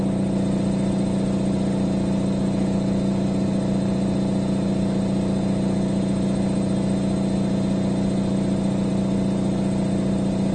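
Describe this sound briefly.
Siemens Siwamat XS 1060 front-loading washing machine running in the rinse stage of its boil-wash cycle, giving a steady, unbroken hum.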